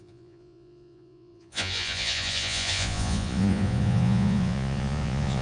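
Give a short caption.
Cold start of a 1987 Buick Grand National's turbocharged 3.8-litre V6 after two weeks sitting: a faint steady hum with the key on.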